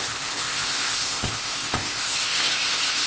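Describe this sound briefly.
Sliced pork, onion and tomato sizzling steadily in a hot oiled wok as a wooden spatula stirs them, with a few light knocks and scrapes of the spatula against the pan.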